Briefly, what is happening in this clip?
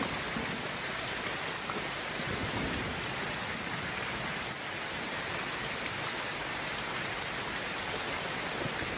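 Steady rain with thunder.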